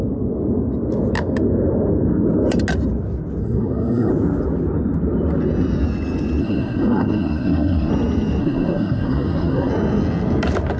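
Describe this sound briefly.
A low, uneven rumbling noise throughout, with a few sharp plastic clicks and clacks as a toy garbage truck's lifting arms and plastic toy bins are handled.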